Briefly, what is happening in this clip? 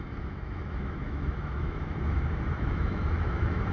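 Wind buffeting the microphone over the running engine of a 1985 Suzuki GS700ES inline-four motorcycle at road speed.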